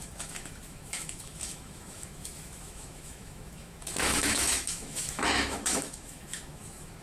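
Tarot cards being handled and shuffled on a table: a quick run of small clicks and rustles about four seconds in, then a few sharper taps.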